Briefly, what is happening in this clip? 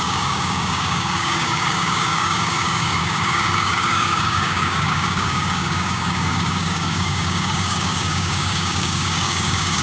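Maxxi Bimo 102 rice combine harvester running steadily as it cuts and threshes rice, with its engine giving a constant hum over the rushing noise of the machinery.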